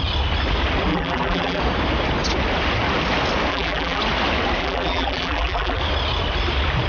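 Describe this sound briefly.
Steady rushing water, an even wash of noise with a deep low rumble beneath it.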